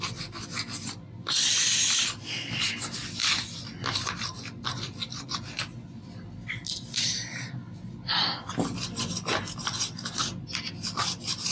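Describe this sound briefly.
Small bristle brush scrubbing a laptop motherboard, dusty and wet with thinner, in quick back-and-forth strokes.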